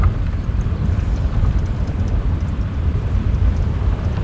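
A vehicle driving on a dirt road: a steady low rumble of engine and tyres, with a few faint ticks.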